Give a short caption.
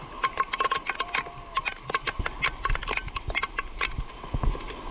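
Heavy rain striking the camera close up: a dense, irregular run of sharp ticks and taps over a hiss of rain.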